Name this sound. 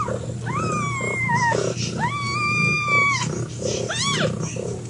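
kitten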